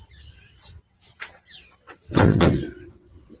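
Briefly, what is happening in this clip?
A car's steel bonnet clunking as it is released and worked open, the panel ringing briefly after each knock.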